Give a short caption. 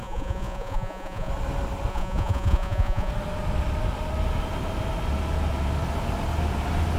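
Electric motor of a Power Goat V2 e-moped whining under way, its pitch rising slowly and steadily as the moped gains speed, over a low rumble of wind and road noise.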